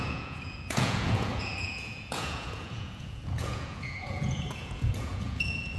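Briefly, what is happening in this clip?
Badminton doubles rally in a large hall: sharp racket strikes on the shuttlecock at irregular intervals, four hard ones spread over the stretch, with short high squeaks of court shoes on the floor between them.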